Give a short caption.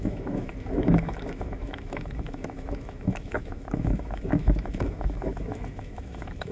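Water sloshing and gurgling around a camera held underwater against a ship's hull.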